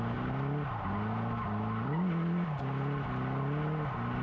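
A small car's engine driven hard on an autotest course, its note climbing and dropping back about five times in quick short bursts, with tyre noise from the sticky tyres gripping and scrubbing underneath.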